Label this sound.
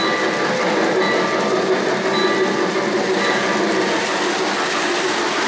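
model train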